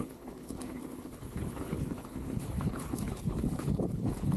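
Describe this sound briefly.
Specialized Status 160 mountain bike rolling over a rough bike-park trail: a continuous tyre rumble with many quick rattles and knocks from the bike over bumps, and wind buffeting the microphone.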